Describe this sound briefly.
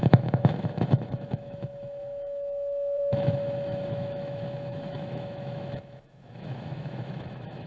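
Knocks and bumps of a microphone being handled over a public-address system, in two short clusters.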